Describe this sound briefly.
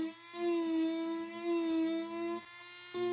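High-speed handheld rotary tool whining steadily as its cone-shaped bit grinds the edge of a white guitar saddle, shaping a slope. The pitch wavers and dips now and then, with short drops in level.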